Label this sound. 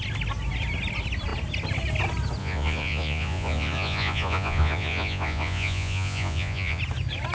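chicken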